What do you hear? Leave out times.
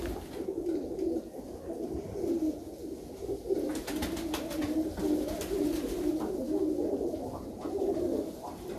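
A flock of Körös tumbler pigeon cocks cooing continuously, many voices overlapping without a break.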